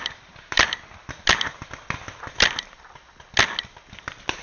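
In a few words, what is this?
paintball marker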